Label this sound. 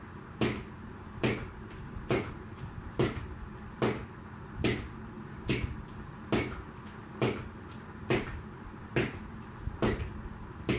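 jump rope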